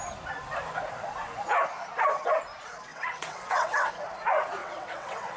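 Hunting dogs barking: several short, sharp barks and yips in bunches of two or three, with gaps between them.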